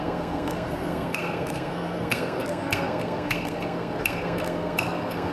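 Sharp metallic clicks from a BCH direct-on-line starter's contactor, repeating about once or twice a second from just over a second in, over a steady low hum. This is the armature working as the magnetic coil is tested.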